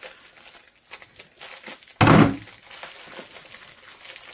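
Plastic mailer bag crinkling as it is cut and pulled open, with one loud tear about two seconds in.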